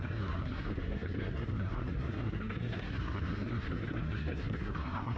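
Steady low rumble of a car driving along a road: tyre and engine noise at cruising speed.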